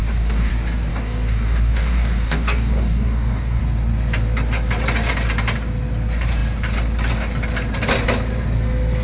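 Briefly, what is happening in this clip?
Excavator engine running steadily while its log grapple handles cedar logs.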